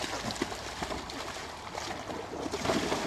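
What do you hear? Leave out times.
A large dog wading and running through a shallow river, splashing and sloshing water in irregular surges.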